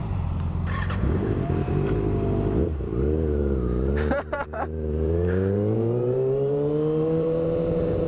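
Kawasaki Ninja ZX-6R 636 sport bike engine under way. Its pitch rises and falls a few times in the first half, then climbs smoothly as the bike accelerates and settles to a steady note near the end.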